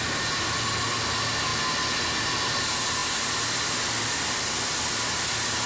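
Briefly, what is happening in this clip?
Loud, steady industrial machinery noise with several constant whining tones and a low hum, from an overhead crane moving a clamped steel plate amid steel-shop machinery.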